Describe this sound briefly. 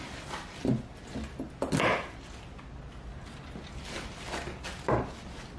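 Large kitchen knife chopping celery stalks on a wooden cutting board: a few separate, irregular sharp chops.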